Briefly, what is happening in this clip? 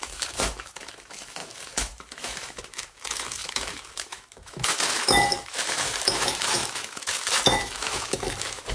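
Plastic bag of frozen mixed vegetables crinkling as it is handled, with frozen broccoli and carrot pieces clattering into a glass bowl.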